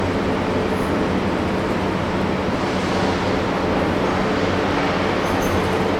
frankfurt, entrance to kunsthalle
reverberation, noise to silence
Frankfurt, Germany, 1 September 2011